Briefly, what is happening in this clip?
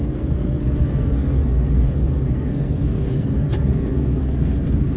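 Steady low rumble of road and engine noise inside a small Suzuki Karimun hatchback while it drives.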